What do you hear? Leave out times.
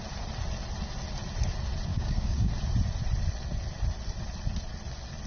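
Knife cutting a potato on a wooden board, with a few sharp clicks and knocks.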